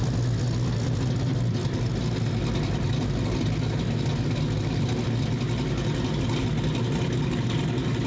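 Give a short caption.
A 1000 hp supercharged Hellephant Hemi V8 in a carbon-fibre Dodge Charger, running at a loud, steady idle with no clear revving.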